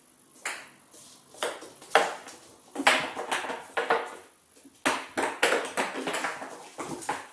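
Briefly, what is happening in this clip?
A kitten batting a small toy ball across a hard floor.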